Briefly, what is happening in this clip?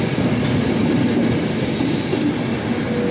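Intercity passenger coaches and their FS E402 electric locomotive rolling slowly past on the rails: continuous wheel-on-rail rumble and clatter with a thin steady squealing tone from the wheels.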